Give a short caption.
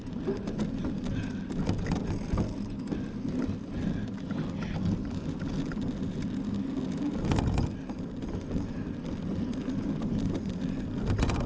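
Mountain bike ridden hard over an off-road race course.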